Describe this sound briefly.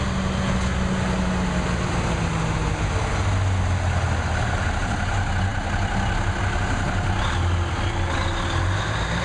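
The diesel engine of an M817 5-ton 6x6 military dump truck, a Cummins inline six, running as the truck drives up close and past. Its pitch rises and falls several times as the engine speeds up and slows.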